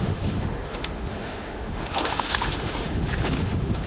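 Wind buffeting the microphone over choppy lake water, with splashing from a hooked wiper (hybrid striped bass) thrashing at the surface beside the boat as it is netted, strongest about two seconds in.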